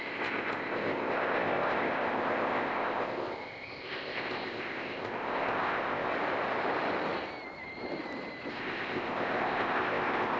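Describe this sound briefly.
Skis carving turns on packed snow.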